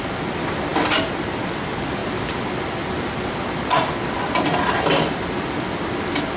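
Aquarium air stone bubbling: a steady hiss of rising bubbles, broken by a few short sharp clicks, the loudest about three and a half seconds in and a quick cluster just after.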